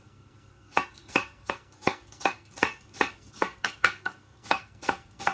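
Kitchen knife rough-chopping onion on a wooden chopping board: quick, even strokes of the blade knocking on the board, about three a second, starting about a second in.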